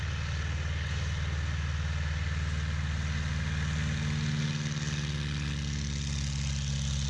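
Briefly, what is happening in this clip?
Jacobs R-755-B2 seven-cylinder radial engine on a 1959 Cessna 195B, running steadily.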